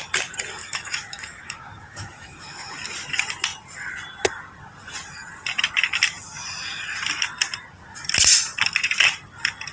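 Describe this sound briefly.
Clicks and taps of a die-cast metal toy Chevrolet being handled, its doors swung open.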